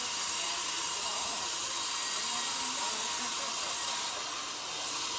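Band sawmill blade cutting lengthwise through a large teak log: a steady, dense noise of the running saw and the blade in the wood, easing slightly near the end.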